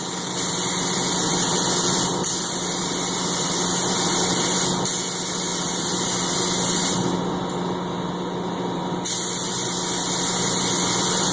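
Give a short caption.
Air-fed paint spray gun hissing as paint is sprayed in long passes onto a car body.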